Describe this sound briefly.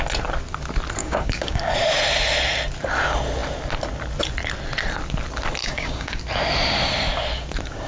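Close-miked eating sounds: chewing and biting of fufu and spicy chicken curry eaten by hand, with many short mouth clicks and a few longer noisy stretches as the food is handled and eaten.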